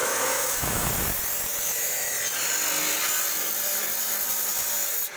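Electric grinder's abrasive wheel cutting into a metal rod, throwing sparks: a loud, steady grinding hiss that starts suddenly. About five seconds in it drops to a quieter, duller run.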